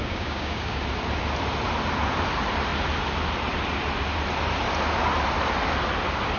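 Electric paper roll truck driving across concrete: a steady rumbling hum from its drive and wheels, swelling twice, about one and a half and four and a half seconds in.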